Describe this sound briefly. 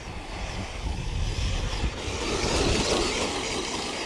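Small electric motors whining, rising and falling in pitch over a rushing noise.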